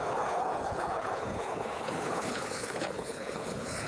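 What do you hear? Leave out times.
Skateboard wheels rolling steadily over smooth concrete.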